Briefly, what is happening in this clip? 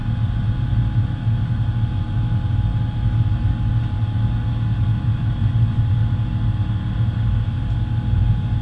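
Steady low rumble inside the cabin of an Airbus A350 climbing out after takeoff: its Rolls-Royce Trent XWB turbofan at climb power and the air rushing past the fuselage.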